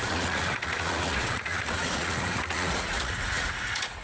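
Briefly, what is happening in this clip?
Miniature 15-inch gauge steam train running past at speed.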